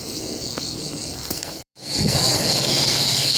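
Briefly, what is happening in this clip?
Cicadas chirring steadily in high pitch in the summer scrub.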